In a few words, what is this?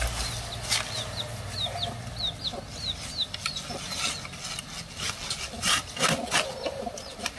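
chicken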